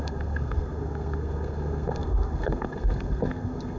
Utena, Lithuania, lakeshore stones
3 channell recording: a pair of small omnis between stones at lakeshore and geophone on the biggest stone